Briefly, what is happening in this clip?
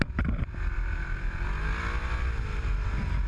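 Side-by-side UTV driving over a rough trail: the engine runs steadily and revs up and down a couple of times, with frequent clattering knocks from the chassis over bumps.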